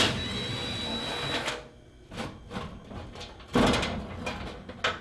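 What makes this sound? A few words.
cordless drill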